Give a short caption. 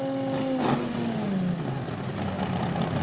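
Turbocharged Toyota 2JZ inline-six in a drag-race Corolla Trueno held at high revs through a burnout.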